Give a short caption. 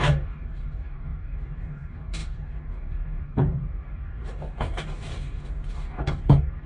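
Gloved hands opening a shrink-wrapped cardboard trading-card box: plastic wrap crinkling and tearing, with a few sharp knocks of the box against the table, over a steady low hum.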